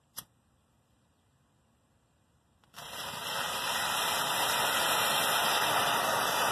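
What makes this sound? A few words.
pyrotechnic composition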